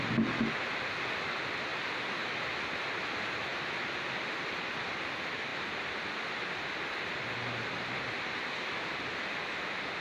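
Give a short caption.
Steady rain falling, an even hiss throughout.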